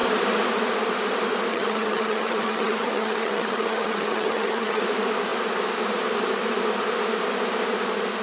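A swarm of honey bees buzzing steadily, a dense hum of many bees in flight as they move into a hive box. The hum fades out near the end.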